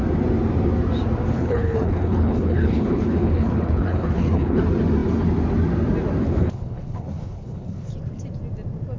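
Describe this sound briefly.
Airliner cabin noise in flight.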